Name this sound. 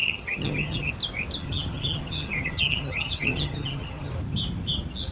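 bird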